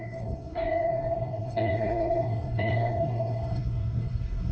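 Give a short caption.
Clicks and knocks of getting into a Peterbilt 579 cab.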